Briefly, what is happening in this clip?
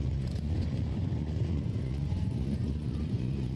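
A procession of motorcycles and trikes riding slowly past in close file, their engines running as one continuous, steady sound.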